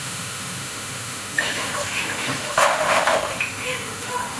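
Water poured into a pan of masala and tomato purée frying in oil. A steady frying sizzle, then about one and a half seconds in the water goes in with a louder splashing rush that peaks near the middle and dies back.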